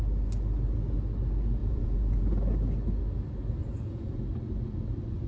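Steady low rumble of a car driving on a wet road, heard from inside the cabin, with a single sharp click about half a second in.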